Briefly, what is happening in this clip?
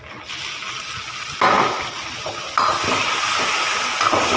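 Chopped onions and bay leaves sizzling in hot oil in an iron kadhai, with a steel ladle stirring and clinking against the pan.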